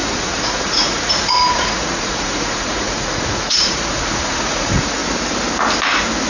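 Steel parts of a small hand-operated hydraulic press clinking against each other as a steel bush is handled on the press table: about six short metallic clinks, one a second or so in ringing briefly, the loudest at about three and a half and five and a half seconds in, over steady background noise.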